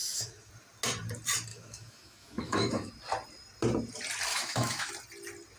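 Fish stew being served from an aluminium sufuria: a metal ladle knocks and clinks against the pot about five times, and the stew splashes as it is poured into a serving dish.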